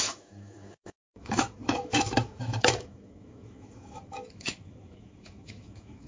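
Aluminium pressure cooker: the steam hiss cuts off right at the start, then a quick run of metal clicks and clinks from about a second and a half to two and a half seconds in, typical of the lid being unlocked and lifted off. A few faint ticks follow.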